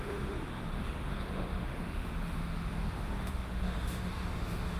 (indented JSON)
{
  "title": "倉前路, 羅東鎮信義里 - Trains traveling through",
  "date": "2014-07-27 19:05:00",
  "description": "In the nearby railroad tracks, Traffic Sound, Trains traveling through, Birds",
  "latitude": "24.68",
  "longitude": "121.77",
  "altitude": "15",
  "timezone": "Asia/Taipei"
}